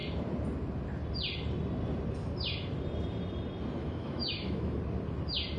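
A bird calling from the film's soundtrack, heard through the hall's speakers: five short notes, each sliding quickly down in pitch, about one to two seconds apart, over a steady background hiss.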